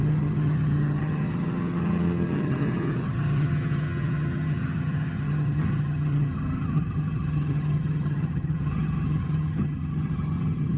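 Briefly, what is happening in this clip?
Ducati 1199 Panigale S's Superquadro V-twin engine accelerating through the gears, its pitch climbing and dropping back at each upshift several times.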